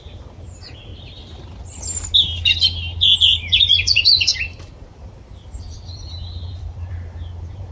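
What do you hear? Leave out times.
Small songbirds chirping and twittering in short bursts, some phrases fast and chattering.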